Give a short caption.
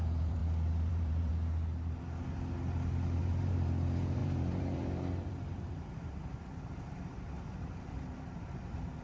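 Cummins inline-six turbodiesel pickup engine heard from inside the cab while driving: a deep, steady drone under load.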